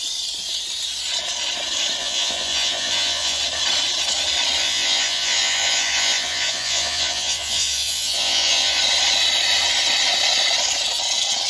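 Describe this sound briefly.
Handheld steam cleaner jetting steam onto an engine bay: a steady hiss.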